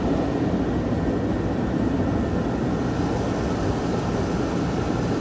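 Steady rush of air from a 2003 GMC Yukon's cabin blower fan, switched on as an electrical load to test the new alternator, over the idling V8, heard inside the cab.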